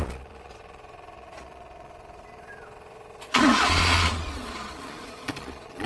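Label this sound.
engine starting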